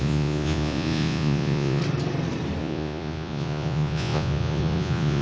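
A small engine running steadily with an even, low note.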